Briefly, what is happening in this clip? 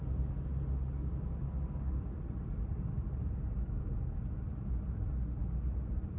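Steady low rumble of road and engine noise inside a moving Suzuki car's cabin at highway speed.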